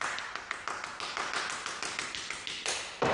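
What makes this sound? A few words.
clicks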